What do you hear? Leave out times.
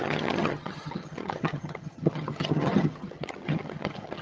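Handheld camera handling noise with footsteps: irregular knocks, scuffs and rustles as the camera is carried through the house to a doorway.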